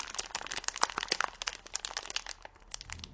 the sound of someone's bones getting chrunch